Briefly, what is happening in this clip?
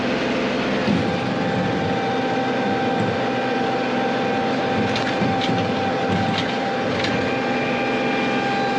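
John Deere compact tractor's diesel engine running as the tractor drives.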